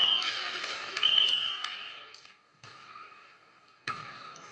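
A referee's whistle blows twice, a short blast and then a longer one of about a second, over scattered ball and court noises. About four seconds in comes a sharp thud as the volleyball is played on a forearm pass.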